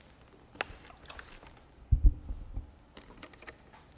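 A large button accordion being lifted and settled into playing position: clicks and light rattles of its case and keys, and a heavy dull thump a little over two seconds in, then a few quick clicks near the end as the straps and buckles are handled.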